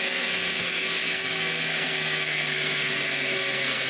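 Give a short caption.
Kawasaki ZX-25R's 250 cc inline-four on stock exhaust, run in sixth gear on a chassis dyno.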